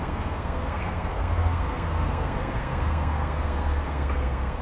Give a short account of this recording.
Cathedral renovations after the big fire in 2017 and the city noises.